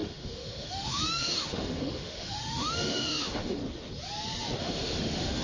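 Miniquad's brushless motors and propellers whining, the pitch surging up steeply with each hard throttle pop and falling away as the throttle is cut, about three times, over a steady rush of air.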